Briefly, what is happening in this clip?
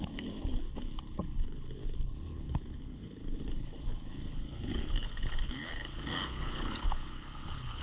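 KTM enduro motorcycle engine running under load on a dirt trail, its revs rising and falling as the throttle is worked.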